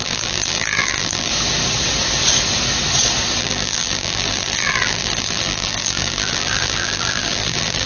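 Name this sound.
knife chopping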